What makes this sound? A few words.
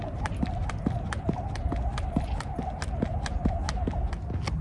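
jump rope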